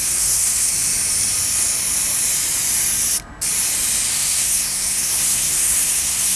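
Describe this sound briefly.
Airbrush spraying one sealing coat of clear over a freshly painted wheel stripe.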